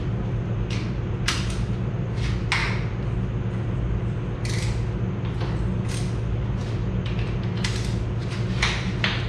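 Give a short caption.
Scattered metal clicks and clinks of hand tools working on a Farmall Super C's engine while the cylinder head is being removed, over the steady hum of a large shop fan.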